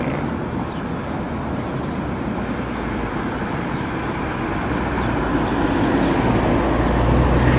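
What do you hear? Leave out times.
Boeing 747-400's four Pratt & Whitney PW4000 turbofans on final approach: a steady low rumble and rush.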